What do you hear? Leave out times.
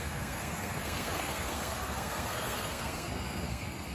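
Small waves washing up on a pebble shore.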